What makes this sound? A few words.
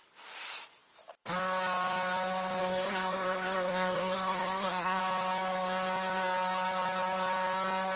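sander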